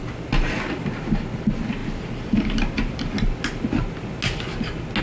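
Paper and card stock handled on a tabletop: rustling with scattered light clicks and taps, the sharpest a little past three and a half and four and a half seconds in.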